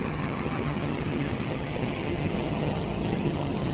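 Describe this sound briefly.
Wind buffeting the microphone, rising and falling in gusts, over the wash of ocean surf breaking on the beach.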